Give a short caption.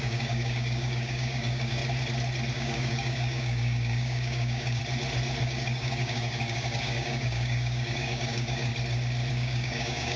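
Ford Mustang GT's 347 cubic-inch stroker small-block V8 idling through Flowmaster mufflers on the freshly built engine's first start. The idle is steady.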